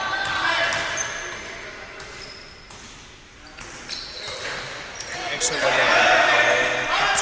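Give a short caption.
Basketball game in a gym hall.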